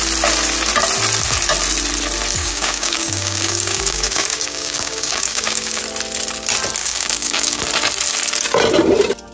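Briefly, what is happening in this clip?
Mini dumplings sizzling and popping in hot oil in a frying pan, the water from steaming them mostly cooked off so they are browning. Tongs click now and then as they are turned.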